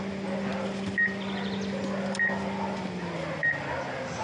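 Short high double beeps repeating about every second and a quarter, over a steady low hum that slides down in pitch about three seconds in.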